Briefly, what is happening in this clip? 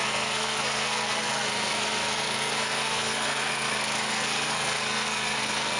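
Honda 2000-watt portable generator running steadily under load, powering the mini-split heat pump.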